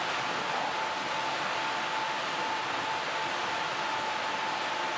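Yadong SYS-901 tunnel car wash running on a car: a steady rush of water spray and rotating cloth brushes scrubbing the bodywork, with a thin steady tone running under it.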